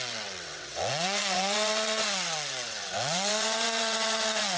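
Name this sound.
chainsaw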